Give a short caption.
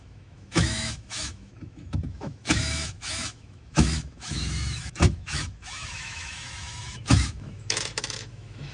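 Impact driver run in a series of short bursts, its motor whine rising and falling, backing screws out of boards.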